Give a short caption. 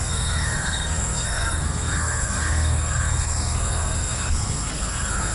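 Outdoor bird chorus of many short, overlapping calls over a steady high-pitched tone.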